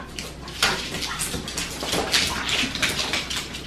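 A French bulldog puppy scrabbling and jumping for a plush toy on a wooden floor: a rapid, irregular run of claw clicks and scratches.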